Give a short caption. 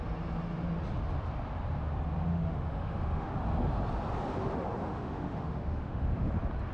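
Street traffic: cars driving past one after another.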